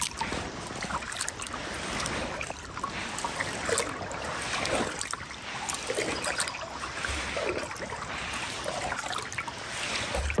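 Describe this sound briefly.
Kayak being paddled: water swishing and trickling off the paddle blades with each stroke.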